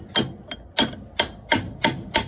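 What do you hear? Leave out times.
Hammer blows on a steel drift punch driving an old sealed ball bearing out of a mower blade spindle housing.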